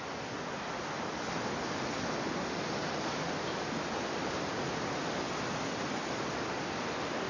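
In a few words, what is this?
ocean surf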